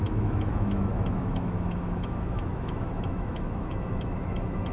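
Inside a moving car: a steady engine and road hum, with an even, fast ticking of about three to four clicks a second from the turn-signal indicator as the car comes to a turn-off.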